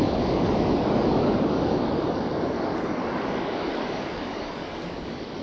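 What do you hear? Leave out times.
Sea surf washing in, mixed with wind on the microphone.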